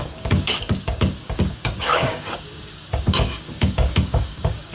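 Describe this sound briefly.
A long metal spoon stirring a pot of fish stew, clinking and knocking irregularly against the metal pot's sides and bottom.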